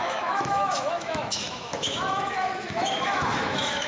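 A basketball being dribbled and bounced on a hard indoor court, the thuds sounding in a large gym, while players shout over the play.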